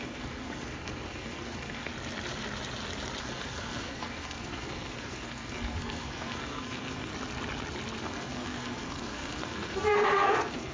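A pot of fish soup simmering, a faint steady bubbling hiss. About ten seconds in, a loud half-second pitched sound, like a short voiced call, stands out above it.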